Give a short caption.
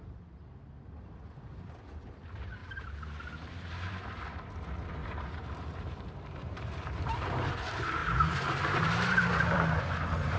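Rear-wheel-drive rally car driven hard on a loose gravel stage, its engine revving up and dropping again and again through the corners, with tyres skidding and gravel scattering.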